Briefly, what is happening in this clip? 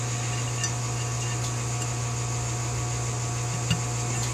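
Steady low hum in a small room.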